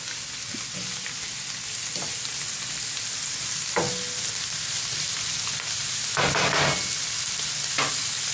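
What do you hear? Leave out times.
Onions, green onions, herbs and garlic sizzling in hot olive oil in a frying pan, the sizzle growing louder, while a wooden spoon stirs with frequent sharp taps and scrapes against the pan.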